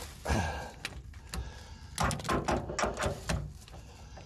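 Metal clinks and knocks of a socket on an extension bar being fitted onto a bolt inside a vehicle's steel crossmember, a handful of sharp knocks coming about two seconds in.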